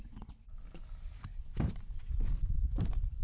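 Knocks and handling thumps as a phone is set down on a pier deck, the sharpest about one and a half seconds in and another about a second later, then footsteps on the deck over a loud low rumble on the microphone.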